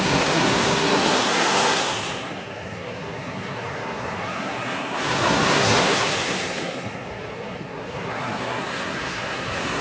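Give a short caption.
Small shore-break waves crashing and washing up the sand.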